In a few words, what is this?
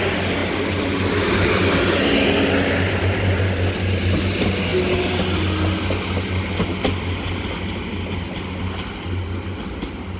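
train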